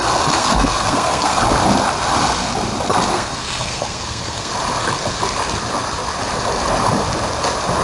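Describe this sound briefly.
Water splashing in a swimming pool as a garden hose sprays a jet across the surface and a swimmer thrashes in it: a steady rushing splash with a few sharper splashes.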